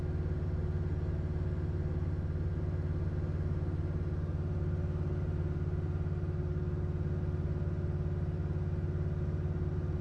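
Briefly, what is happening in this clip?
Robin DR400's piston engine and propeller droning steadily in cruise flight, heard from inside the cabin.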